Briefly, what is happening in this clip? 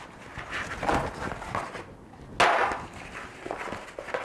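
A sheet of thin red card being rolled and flexed by hand to take out its curl, rustling.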